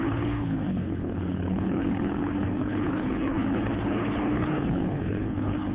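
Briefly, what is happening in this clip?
Motorcycle engine running under way, its pitch rising and falling several times as the rider accelerates and eases off, over a steady rush of wind and road noise.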